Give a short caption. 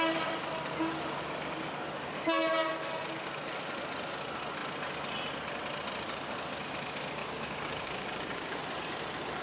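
Diesel locomotive hauling a passenger train through a railway yard: a steady engine hum and rolling noise.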